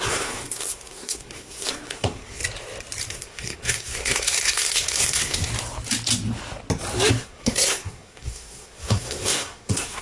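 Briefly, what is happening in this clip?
Protective film being peeled off the sticky surface of a diamond painting canvas.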